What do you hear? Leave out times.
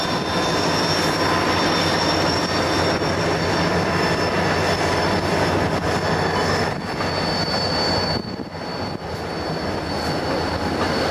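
Several diesel freight locomotives approaching and passing close by, their engines running with a steady drone that grows louder as they near.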